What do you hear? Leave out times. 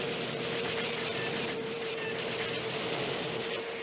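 Film action soundtrack: heavy, continuous gunfire from rifles, pistols and a machine gun, over a steady droning tone held nearly throughout.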